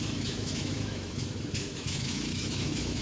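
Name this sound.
engine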